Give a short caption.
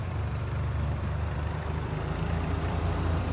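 1950 Ford 8N tractor's four-cylinder flathead engine running under load while plowing snow.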